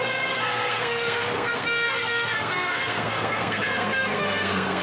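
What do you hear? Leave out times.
Basuri telolet multi-note air horn on a Bima Trans tour bus playing a tune, over the bus's engine.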